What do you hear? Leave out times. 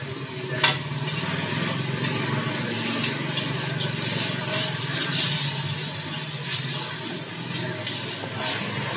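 Fried noodles sizzling in a wok over a gas burner as a metal spatula stirs and tosses them, with a few sharp clacks of the spatula against the wok.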